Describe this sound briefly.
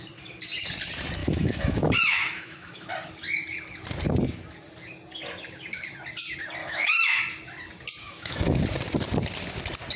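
Caged plum-headed parakeets flapping their wings in repeated bursts, with short high chirps between the bursts.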